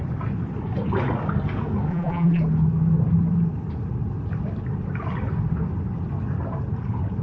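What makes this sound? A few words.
sea waves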